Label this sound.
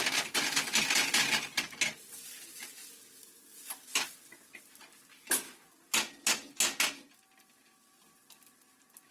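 frying egg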